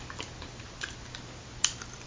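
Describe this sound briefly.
Snow crab legs being bitten, chewed and broken open by hand: scattered sharp cracks and snaps of shell between soft chewing.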